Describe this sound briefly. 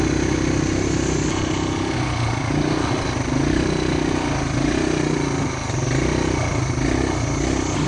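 ATV (quad bike) engine running under way, heard from on board, its pitch rising and falling with the throttle.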